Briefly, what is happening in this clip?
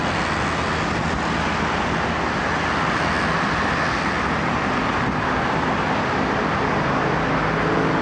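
Steady engine noise with a constant rushing hiss.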